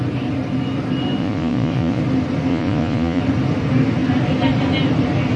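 A steady low rumble of background noise with faint voices in it.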